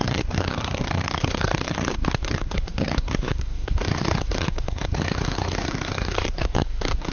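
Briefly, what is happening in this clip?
Steady hiss with a low hum underneath, broken by many brief dropouts: recording noise on a blank stretch of an old tape transfer, before any program sound begins.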